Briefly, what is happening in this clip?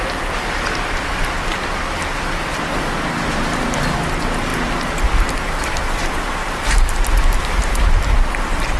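A cat eating wet food.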